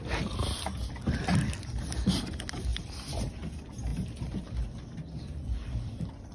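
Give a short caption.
Handling and walking noise from a phone being carried outdoors: a steady rustling rumble with several soft knocks.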